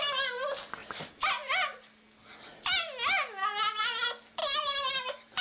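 A small curly-coated dog giving a string of drawn-out, high-pitched whines that waver and glide up and down in pitch. There is a short pause about one and a half seconds in, and the longest whine comes after it.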